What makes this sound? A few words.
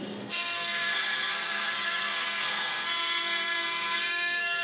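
oscillating multi-tool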